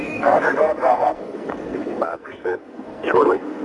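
Intermittent voice chatter with pauses, opened by a short, high, steady beep at the very start.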